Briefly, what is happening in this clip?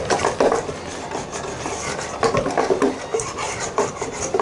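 Wire balloon whisk clinking and scraping against a stainless steel mixing bowl in quick, irregular strokes, stirring sifted flour into an egg-yolk and milk batter.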